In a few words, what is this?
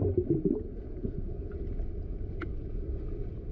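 water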